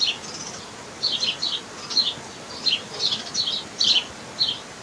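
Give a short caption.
Songbirds chirping.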